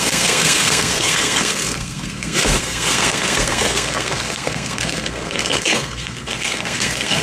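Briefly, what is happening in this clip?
A plastic carry-out bag and a paper sandwich wrapper crinkling and rustling as hands pull out and unwrap a sub sandwich, with a few sharp louder crackles.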